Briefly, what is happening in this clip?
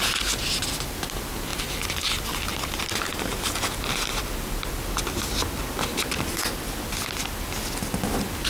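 A sheet of origami paper being folded and creased by hand: irregular crinkling and sharp crackles as the paper bends and fingers press and run along the folds.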